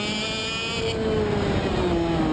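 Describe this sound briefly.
A kart's IAME Reedster KF1 125 cc two-stroke engine at racing speed, heard onboard.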